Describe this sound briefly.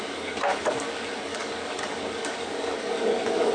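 Pages of a large hardcover book being handled and turned.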